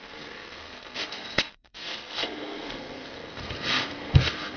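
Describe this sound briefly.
Bandsaw running and cutting a small piece of wood.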